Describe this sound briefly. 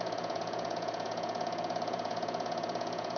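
Film projector running steadily, the even whirr and clatter of its motor and film-pulling mechanism.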